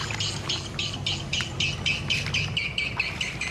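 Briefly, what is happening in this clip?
A steady chorus of birds chirping and squawking.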